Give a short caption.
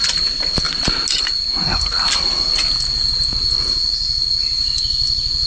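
Hoof knife cutting and scraping at the sole of an elephant's abscessed foot.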